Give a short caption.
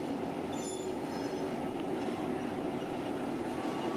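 Freight train hauled by diesel locomotives rolling past.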